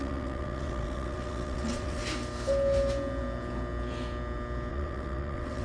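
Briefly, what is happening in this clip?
Steady electrical hum of a Hankyu train standing in a station with its doors open, several steady tones over a low rumble.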